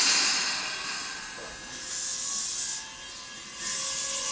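Tobu 20050-series electric train starting off from the platform. Its brakes release with a loud hiss that fades, more hissing follows, and near the end a faint motor whine begins to rise in pitch as the train picks up speed.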